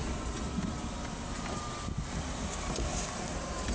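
Cabin noise of a Porsche 914 converted to electric drive, moving through a turn: a steady low rumble of road and wind, with a light knock about three seconds in.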